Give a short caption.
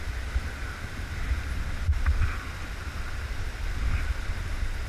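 Wind buffeting a helmet-mounted action camera's microphone: a low, uneven rumble.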